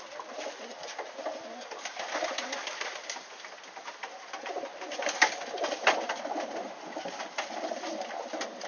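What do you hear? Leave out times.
A flock of Vouta pigeons cooing together in an enclosed loft, with many scattered sharp clicks and the occasional flutter of wings.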